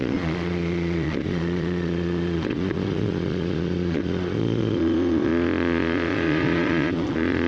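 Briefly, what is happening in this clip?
Royal Enfield Interceptor 650's parallel-twin engine through Lextek slip-on exhausts, heard from the saddle while riding.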